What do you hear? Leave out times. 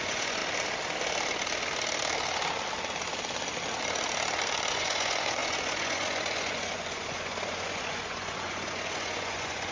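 Motorized olive rake (olive harvester), a pair of rake combs driven by a small motor on a long pole, running steadily as it vibrates olives off the branches.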